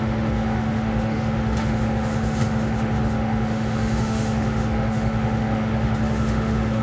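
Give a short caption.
Steady low machine hum with one constant low tone.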